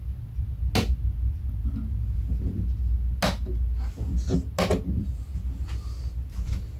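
Three sharp clicks, a second or more apart, as model railway points are switched by hand, over a steady low hum.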